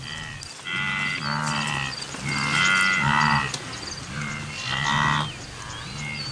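A herd of wildebeest calling: about eight low, moo-like calls, each under a second, some overlapping from different animals.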